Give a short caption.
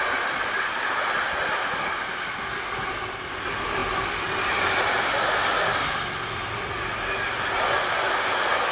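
A long container freight train rolling past: steel wheels running on the rails.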